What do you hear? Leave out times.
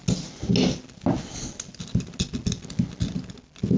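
Hand handling of small screws and a hex screwdriver while fitting a brushless motor to a carbon-fibre drone arm: a run of irregular light clicks, taps and scratches.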